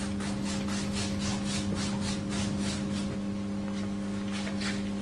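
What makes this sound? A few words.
paintbrush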